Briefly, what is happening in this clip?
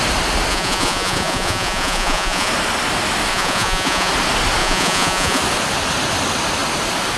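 Steady rushing of ocean surf on the shore, with wind rumbling unevenly on the microphone.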